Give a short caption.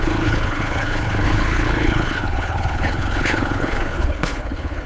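Hero XPulse 200's single-cylinder engine running as the bike rides over a muddy, rocky trail, its note rising and falling. A few sharp knocks and clatter come through along the way.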